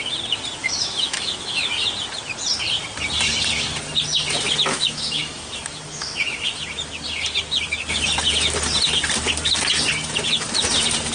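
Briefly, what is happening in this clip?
A group of young chickens peeping and cheeping.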